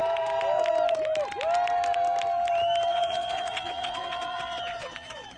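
A group of young players clapping their hands out of step with each other, with long, held cheering shouts over the claps; both are loudest in the first half and ease off later.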